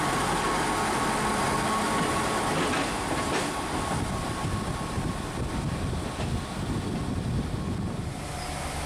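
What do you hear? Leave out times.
A train moving through the station: a steady whine that slowly falls in pitch over the rumble of the train.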